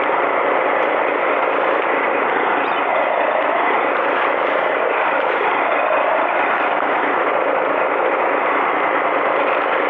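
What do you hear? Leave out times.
Steady running noise of a fishing boat's engine, with water and wind noise, holding at one level throughout.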